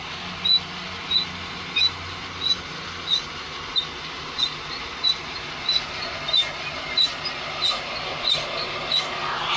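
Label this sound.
coffee roaster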